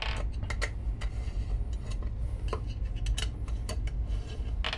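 Irregular small metallic clicks and clinks of a T-handle Allen key working the screws on top of a Niche Zero coffee grinder's housing, with a louder clink near the end.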